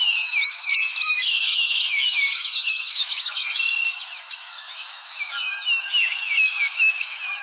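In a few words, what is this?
birds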